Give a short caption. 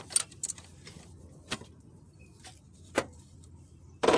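Hand tools clinking and clanking against metal engine parts during repair work: irregular light ticks and clicks with a few louder clanks scattered among them.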